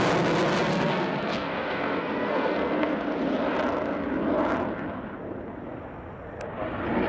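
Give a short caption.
A Eurofighter Typhoon's twin jet engines heard as the fighter flies past.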